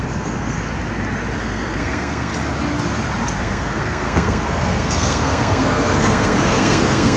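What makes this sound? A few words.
traffic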